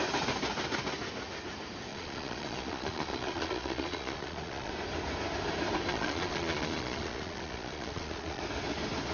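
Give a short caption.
Freight cars rolling past close by: steady rumble and clatter of steel wheels on the rails.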